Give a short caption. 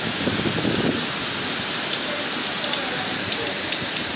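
Heavy rain driven by hurricane wind: a steady, dense rush of noise.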